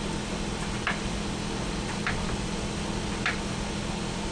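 A plastic cooking spoon knocks three times against the pan while stirring eggs, three sharp clicks about a second apart over a steady low hum.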